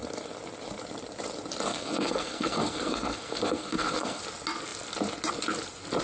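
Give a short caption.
Thick, creamy elbow macaroni and cheese being stirred with a plastic spatula in a stainless steel pot: wet squelching, with irregular scrapes and clicks as the spatula hits the pot.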